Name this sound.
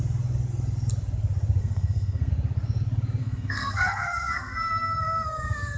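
rooster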